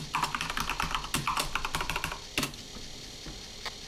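Typing on a computer keyboard: a quick run of keystrokes for about two seconds, then one more separate keystroke a moment later.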